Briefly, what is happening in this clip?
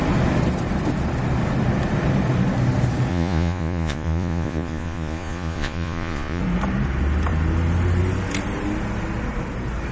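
A car driving, heard from inside the cabin: steady engine and road noise, with a few light clicks along the way.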